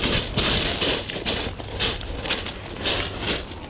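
Footsteps at about two steps a second, each a short scuffing crunch, over a steady low rumble.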